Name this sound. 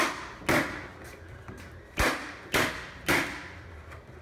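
plastic shell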